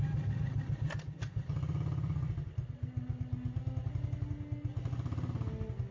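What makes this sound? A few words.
ATV engine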